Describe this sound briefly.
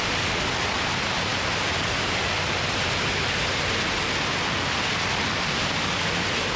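Steady rush of wind over a camera mounted on the outside of a single-engine light aircraft in cruise, with the engine and propeller's low, even drone underneath.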